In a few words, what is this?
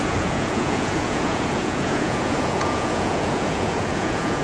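tsunami water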